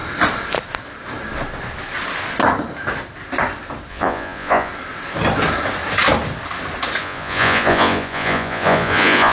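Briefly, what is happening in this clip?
Irregular sharp knocks and clatter of brick and loose rubble, several loud single strikes with quieter scraping and shifting between them.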